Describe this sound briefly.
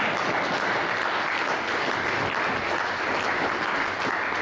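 Audience applause.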